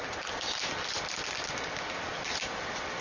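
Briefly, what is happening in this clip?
Small clear plastic bag crinkling in a child's hands, as a run of irregular, quick crackles.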